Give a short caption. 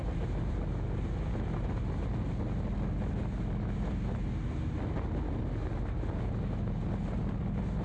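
Motorcycle engine running steadily at cruising speed on the road, with wind noise on the microphone.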